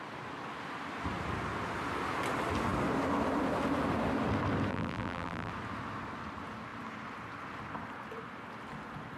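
A vehicle passing by: its rumble swells from about a second in, peaks in the middle and fades again, over a steady rushing background.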